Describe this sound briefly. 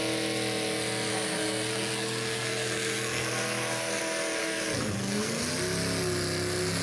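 Garden pulling tractor's engine running at full throttle while dragging a weight-transfer sled. Its note holds steady.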